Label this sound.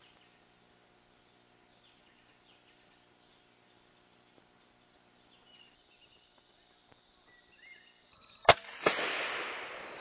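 gunshot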